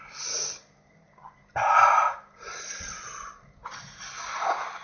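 A man breathing hard through the burn of a superhot chili pepper: a short hissing breath about half a second in, a louder forceful huff around two seconds in, then softer puffs of breath out through pursed lips.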